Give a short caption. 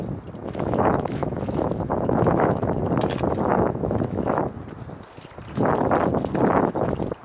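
Footsteps on rock and gravel with the click of trekking poles, as climbers walk uphill: a run of uneven scrapes and crunches with sharp ticks between them.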